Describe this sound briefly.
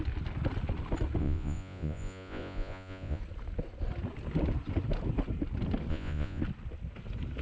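Mountain bike riding fast down a rough dirt singletrack, heard from a camera on the rider: wind rumbling on the microphone over the tyres on dirt and roots, with a constant clatter and rattle from the bike.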